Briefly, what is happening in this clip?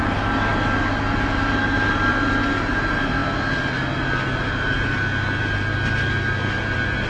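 London Underground train giving a steady electrical whine over a low hum.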